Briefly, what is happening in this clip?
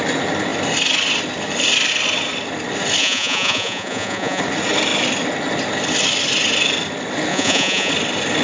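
Hand chisel cutting a wooden bed leg spinning on a wood lathe: a rough scraping hiss in repeated passes over the lathe's steady running noise.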